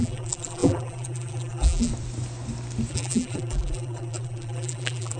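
Bristle brush dabbing and working glue onto sari silk on a paper collage: soft, irregular pats and rubs, one or two a second, over a steady low hum.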